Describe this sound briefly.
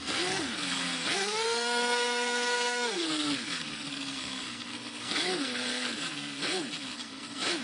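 Thunder Tiger GP42 two-stroke glow engine, ported and running on a tuned pipe with a 9x7 propeller, holding a high, steady full-throttle pitch.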